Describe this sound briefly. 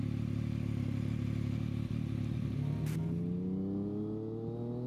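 Yamaha MT-09's inline-three with an Akrapovič exhaust starting up.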